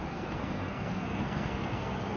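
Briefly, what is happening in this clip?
Steady road traffic noise.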